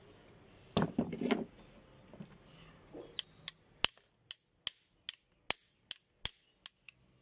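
Steel pliers knocking and tapping on a rusted, jammed revolver packed with dirt: a few heavy knocks, then about ten sharp metallic taps, two or three a second, and two more knocks near the end.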